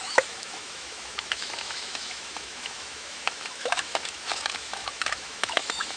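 Hands splashing and sifting gravel in shallow, running stream water, with many small sharp splashes and knocks of stones over the steady trickle of the stream. A few short, high beeps from a handheld pinpointer probe come near the start and near the end as it closes in on a buried coin.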